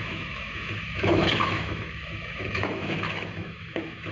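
Metal spoon stirring a thick, wet curry of moringa drumstick pods, chicken and elephant foot yam in a steel pot: sloshing with a few clinks of the spoon against the pot.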